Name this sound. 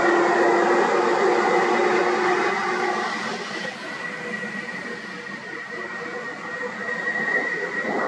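bus engine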